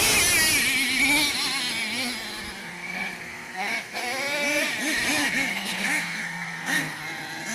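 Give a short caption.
Small nitro glow engines of RC monster trucks revving up and down as they are driven, a high buzzing whine that keeps rising and falling in pitch.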